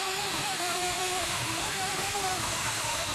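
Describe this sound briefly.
Pneumatic dual-action orbital sander running steadily against body filler on a steel dash, a whine whose pitch wavers slightly with hand pressure, over a hiss of exhaust air.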